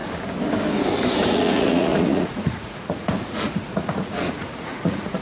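Chalk drawing a long line on a blackboard: a scraping stroke of about two seconds, then short chalk taps and ticks against the board.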